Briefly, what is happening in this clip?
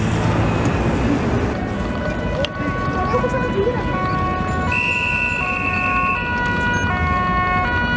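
Dutch ambulance two-tone sirens, alternating between a high and a low note.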